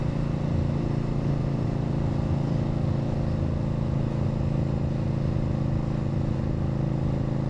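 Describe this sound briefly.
2018 Indian Scout Bobber's V-twin engine with Vance & Hines exhaust, running steadily at cruising speed while riding, with an even, unchanging note.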